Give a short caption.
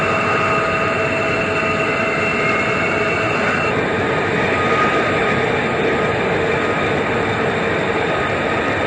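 Jet engine running steadily, a high whine over a loud rushing noise; the sound changes abruptly several times, as between separate recordings.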